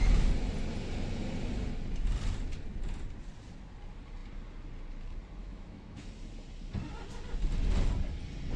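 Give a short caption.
Bus diesel engine running while the bus drives, heard from the upper deck, with the blowing note of a burst turbo exhaust.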